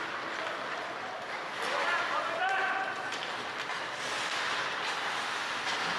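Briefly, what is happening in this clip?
Ice hockey rink sound: skates scraping on the ice and spectators' voices over a steady arena hiss.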